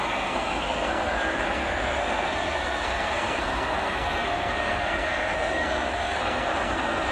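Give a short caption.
Boeing 737 jet engines spooling up to takeoff power.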